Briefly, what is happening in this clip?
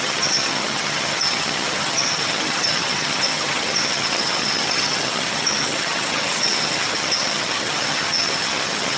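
Small birds calling over a steady outdoor hiss.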